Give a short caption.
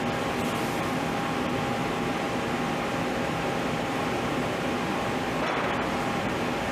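Romi Bridgeport EZ Path CNC lathe powered up and running with a steady hum and a faint tone, as its carriage traverses along the bed.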